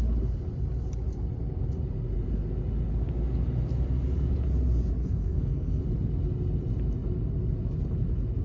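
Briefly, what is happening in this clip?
A car driving along a city road: a steady low rumble of engine and tyres. A faint high steady tone sits under it through the first two-thirds.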